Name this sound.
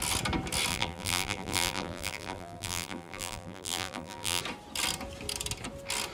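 ratchet wrench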